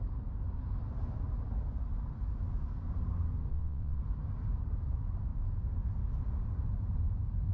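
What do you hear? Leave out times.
A car cruising at freeway speed: a steady low rumble of road, tyre and engine noise.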